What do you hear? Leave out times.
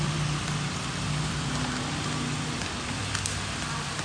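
Steady sizzling hiss from a frying pan of meat on a gas burner as water is poured in and it simmers, with a few light taps of chopsticks against the pan.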